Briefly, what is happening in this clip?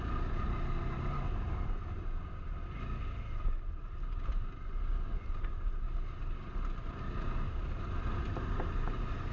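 Bajaj Dominar 400's single-cylinder engine running under way, its pitch shifting now and then with the throttle, mixed with wind noise on the microphone.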